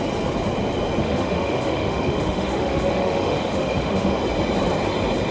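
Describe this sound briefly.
London Underground Central line train pulling away from the platform and running past close by.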